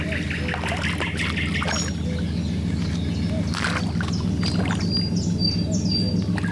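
Small birds chirping and calling in short, quick notes over a steady low hum that grows slightly louder.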